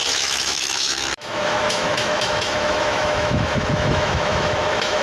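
Spindle moulder cutting a wooden board for about a second and a half, then stopping abruptly. A steady machine hum with a thin whine follows, with a few dull thuds in the middle.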